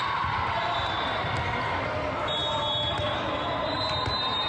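Balls thudding on a gym floor, with a few brief high squeaks, in a large echoing hall.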